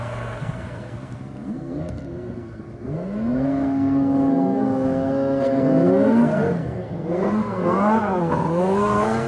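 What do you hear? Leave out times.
Two-stroke mountain snowmobile engines revving up and down through deep powder.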